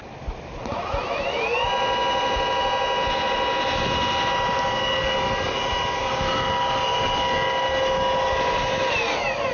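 Celestron Origin smart telescope mount's motors slewing, loud. The whine ramps up in pitch over the first couple of seconds, holds steady as several tones, then ramps down and stops near the end. It is heard from about two metres away.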